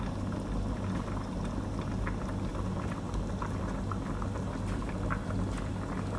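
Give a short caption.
Creamy mushroom soup bubbling in a pot on the stove: a steady low hum with many small, scattered pops from the thick liquid.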